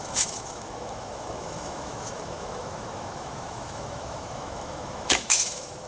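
Traditional bow shots: a sharp snap of the released string shortly after the start. Near the end comes another string release, followed a fraction of a second later by a louder clatter as the arrow strikes the clay pigeon target.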